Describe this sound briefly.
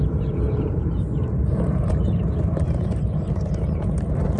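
Steady low rumble of wind on the microphone, with a few faint clicks and rustles of dry grass close to it.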